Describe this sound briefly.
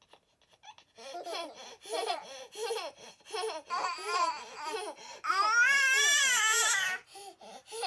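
Small children laughing and babbling.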